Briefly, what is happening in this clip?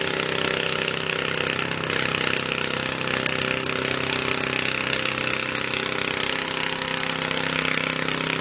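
John Deere garden tractor engine running steadily under load as it pulls a weight-transfer sled, its pitch holding nearly constant.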